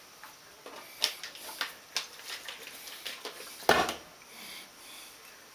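Glass liquor bottles handled and set down on a stone countertop: scattered light clinks, and one loud knock a little past three and a half seconds in as a bottle is put down.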